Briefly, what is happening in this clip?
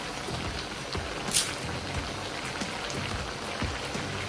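A metal ladle scraping and clinking against an aluminium wok as a pan of fermented fish and vegetables is stirred, over the steady sizzle of the mixture heating toward the boil.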